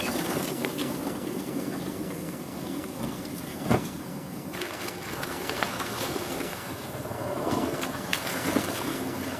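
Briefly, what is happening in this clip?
Slow off-road crawl by a Chevrolet Colorado ZH2 hydrogen fuel-cell pickup: tyres crunching and grinding over rocks and splashing through shallow creek water, with sharp knocks from stones. There is no engine note.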